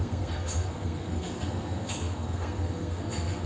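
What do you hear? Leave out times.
Steady low hum of the ship's machinery.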